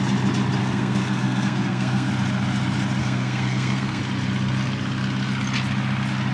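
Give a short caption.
Farmall H tractor's four-cylinder engine running steadily under load while mowing, a constant low hum with no change in speed.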